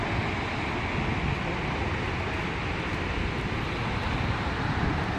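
Steady rushing roar of Snoqualmie Falls, a large waterfall, with wind buffeting the microphone.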